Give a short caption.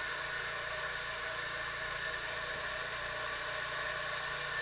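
Quad bike (ATV) engine running steadily as it drives through a flooded mud track, with a steady hiss above it.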